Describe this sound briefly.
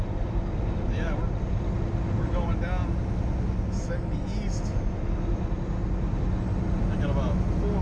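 Semi truck (2015 Kenworth T680) cruising at highway speed: a steady low engine drone and road noise heard inside the cab. Faint, indistinct voice-like sounds come and go over it.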